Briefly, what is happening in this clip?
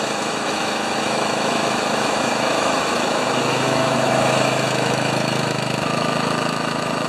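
Honda HRA214 lawn mower's single-cylinder OHV engine running steadily on the bench, just started after its carburettor bowl was cleaned.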